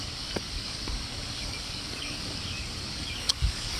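Steady outdoor background noise at a pond's edge, with a couple of faint clicks and no voices.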